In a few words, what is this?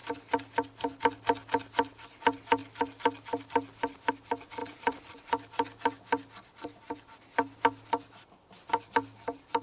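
knife scraping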